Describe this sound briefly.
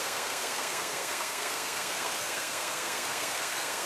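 Rocky forest stream rushing over stones after a night of rain.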